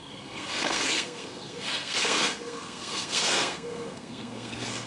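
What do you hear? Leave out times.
Scottish Y-frame scythe with a 32-inch riveted Isaac Nash blade swishing through grass as it is trimmed.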